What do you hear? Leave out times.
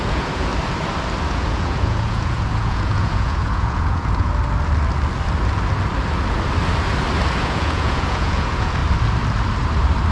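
Steady rush of wind and rain, with a low rumble beneath it.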